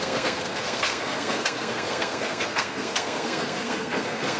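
Mine rail car running along its track: a steady rattling noise with irregular metallic clicks.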